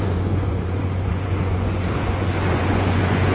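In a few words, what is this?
ocean waves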